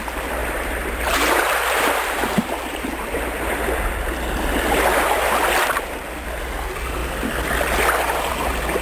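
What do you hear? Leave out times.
Ocean surf.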